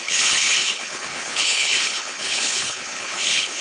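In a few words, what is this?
belt grinder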